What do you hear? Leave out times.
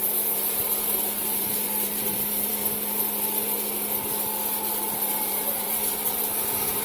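Hot-air popcorn popper's fan motor running steadily with a constant hum.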